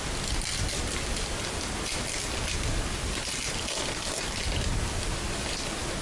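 Foil wrapper of a Topps baseball card pack being torn open and peeled back, crinkling in several short bursts.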